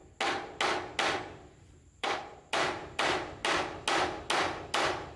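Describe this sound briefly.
Hammer striking wood: a few scattered knocks.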